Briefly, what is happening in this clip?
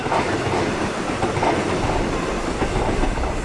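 Victorian Railways T class diesel-electric locomotives running past with a train.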